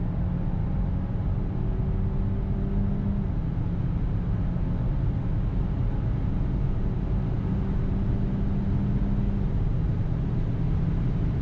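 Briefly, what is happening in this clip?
Peugeot 508 Hybrid's 1.6-litre turbocharged four-cylinder petrol engine under full-throttle acceleration at high speed, heard from inside the cabin. Its drone climbs slowly in pitch and drops at each of three upshifts of the 8-speed automatic, over heavy wind and road noise.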